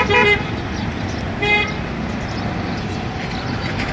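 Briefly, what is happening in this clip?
Road traffic with engines rumbling and vehicle horns honking.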